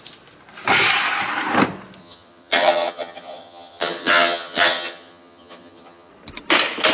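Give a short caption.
Sharp clicks and clatter of coffee capsules being handled and a Nespresso Vertuo machine's head being opened and shut.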